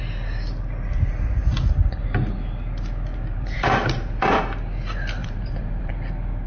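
Hands pressing dough onto a paper-lined metal baking tray. Baking paper gives two short, loud crinkles about three and a half seconds in, half a second apart, after some faint handling sounds.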